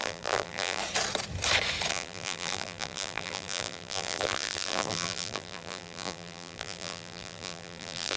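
Scissors snipping through an old book page, cutting around the edge of a packaging card, in scattered short cuts with paper rustling as the sheet is turned; the loudest rustle comes about four seconds in.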